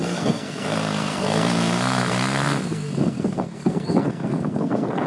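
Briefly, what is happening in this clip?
Motocross bike engine revving hard on a hill climb.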